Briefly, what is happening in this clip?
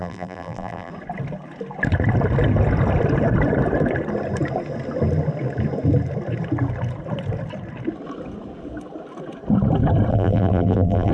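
Underwater breathing of a scuba diver.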